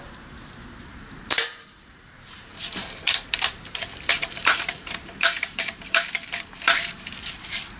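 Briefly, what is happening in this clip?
Remington Airmaster 77 multi-pump BB air rifle being pumped and fired: a string of sharp clicks and snaps.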